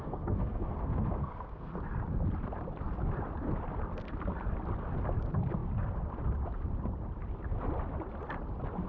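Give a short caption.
Think Six surfski running through choppy sea: a steady rush of water along the hull with a low rumble, broken by irregular splashes as paddle strokes and waves hit.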